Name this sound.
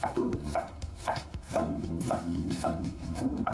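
knife chopping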